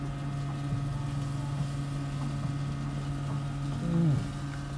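Steady low machine hum in the room, like a fan or refrigeration unit, with a short falling 'mm' from the person chewing about three and a half seconds in.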